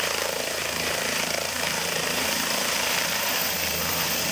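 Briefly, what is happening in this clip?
Bell 206 helicopter's turboshaft engine and main rotor running, with a steady low throb from the blades, as it comes down from a low hover, lands and keeps running on the ground with the rotor turning.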